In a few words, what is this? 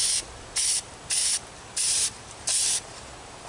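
spray can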